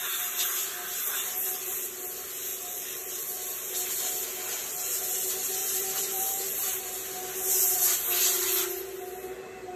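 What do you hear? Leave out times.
A small electric motor runs steadily with a whine.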